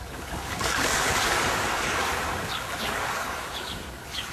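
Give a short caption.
Sea waves washing onto a beach.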